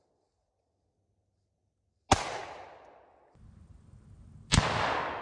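Two AR-style rifle shots about two and a half seconds apart, each a sharp crack followed by a long echo dying away.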